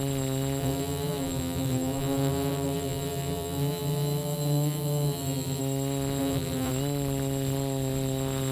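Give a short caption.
Quadcopter's electric motors and propellers humming steadily in flight, heard from the camera on the craft. The pitch wavers slightly as the throttle is adjusted.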